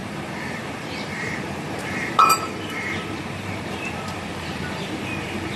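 A single sharp clink a little under two and a half seconds in, like a metal or glass object knocked, ringing briefly. A few faint short chirps come and go over a low background.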